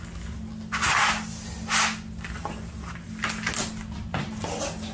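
Plastic-covered diamond painting canvas rustling as hands unroll and smooth it flat: a few separate swishes, about one second, two seconds and nearly four seconds in.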